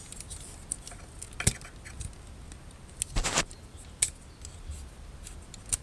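Hard plastic model-kit parts (Gunpla thruster pieces) being handled and slid into place: scattered sharp clicks with a longer scrape about three and a half seconds in.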